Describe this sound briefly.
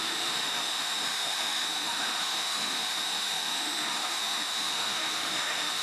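Router spindle on a homemade wooden-frame CNC machine running with a steady high whine as its bit carves into a wooden board, a lower tone rising and falling as the bit moves through the wood.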